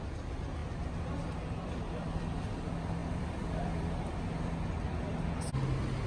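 A stainless-steel commercial microwave oven's door latch clicks open, followed by a steady low hum of road traffic.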